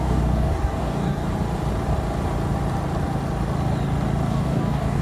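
Motor scooter engine running steadily while being ridden, with a steady rushing noise over it.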